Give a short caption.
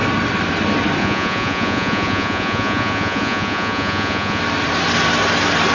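Anak Krakatau erupting.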